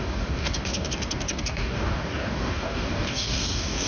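Close rustling and a quick run of small clicks and scratches, with a steady low rumble on the microphone throughout.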